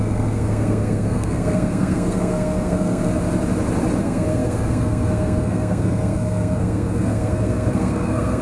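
Passenger boat's engine running steadily with a low drone, heard from the deck. Faint voices come in near the end.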